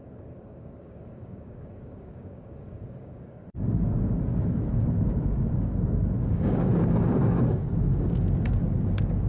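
Car driving, heard from inside: quiet road noise, then after an abrupt cut much louder noise of the car going along a flooded lane, with a louder spell of water spraying under the tyres about six and a half seconds in and a few clicks near the end.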